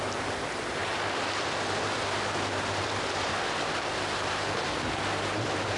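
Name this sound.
ocean waves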